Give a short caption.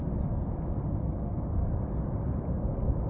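Open-air ambience on the river.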